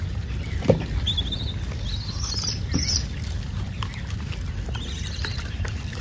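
A steady low rumble with a few brief high squeaks about two seconds in, and two short sounds that fall in pitch, one near the start and one near the end.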